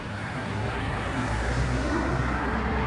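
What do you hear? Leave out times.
Road traffic: a vehicle passes.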